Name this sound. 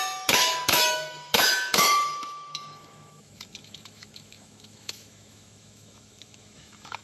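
gunshot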